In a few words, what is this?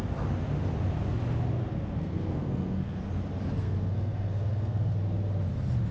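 vehicle engine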